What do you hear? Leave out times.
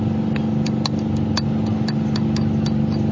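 An engine running at a steady speed.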